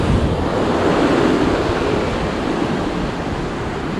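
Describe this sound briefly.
Ocean surf washing up a sandy beach, with wind buffeting the microphone.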